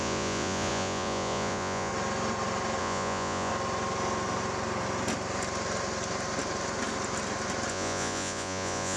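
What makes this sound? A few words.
tractor engine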